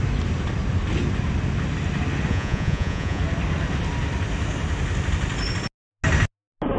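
Steady outdoor rumble and hiss, cutting out briefly twice near the end.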